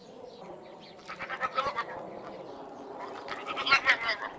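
Goat bleating: two wavering calls, one about one and a half seconds in and a louder one near four seconds.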